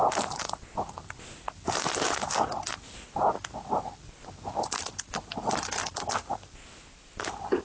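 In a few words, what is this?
handling noise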